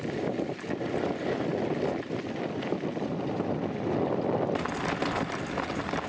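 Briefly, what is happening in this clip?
Wheeled dog cart rolling over a gravel road behind a running husky team: a steady crunch of tyres and paws on gravel.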